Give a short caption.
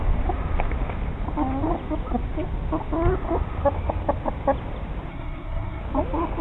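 A flock of chickens clucking quietly, a few short low calls at a time.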